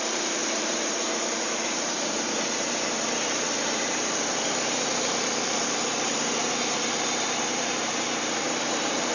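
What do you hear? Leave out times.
Homemade bandsaw sawmill, driven by a 13 HP gasoline engine, running steadily under load as its band blade cuts along a log with a loud high hiss.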